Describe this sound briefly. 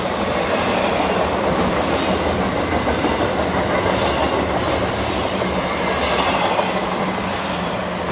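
Intermodal freight train's cars rolling past close by: a steady rumble of steel wheels on rail.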